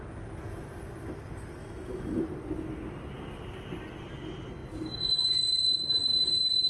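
Train running slowly over the rails with a low rumble. About four and a half seconds in, a loud, steady, high-pitched squeal of steel wheels on rail starts and holds, with fainter squeals before it.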